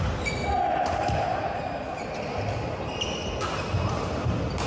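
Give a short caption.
Badminton rally: several sharp racket strikes on the shuttlecock, mixed with short high squeaks of shoes on the court mat.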